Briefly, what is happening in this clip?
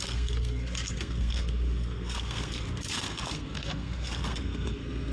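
A steady low engine drone runs throughout.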